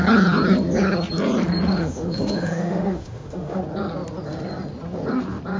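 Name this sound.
puppy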